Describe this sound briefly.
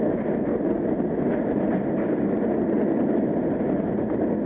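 NYC Subway R38 car running at speed through a tunnel, heard from inside the car: a loud, steady running noise of the train on the track.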